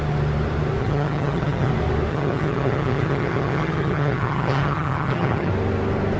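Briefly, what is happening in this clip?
Scania 164L 580's 16-litre V8 diesel running through an open exhaust pipe as the truck drives along.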